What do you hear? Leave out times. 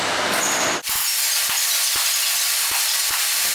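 Steady recording hiss in a gym.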